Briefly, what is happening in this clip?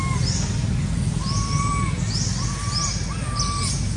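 Outdoor animal calls.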